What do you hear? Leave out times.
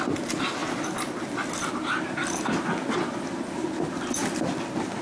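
Two puppies play-fighting: panting, small whimpers and the scuffle of paws and bodies on carpet, in many short irregular bursts.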